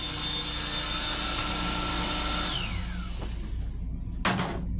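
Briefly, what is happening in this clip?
Hand dryer built into the sink unit starting up.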